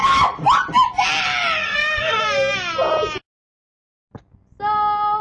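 A young girl's voice in loud, play-acted crying: a few choppy sobbing cries, then a long, high, wavering wail that stops abruptly. Near the end comes one short, steady held vocal note.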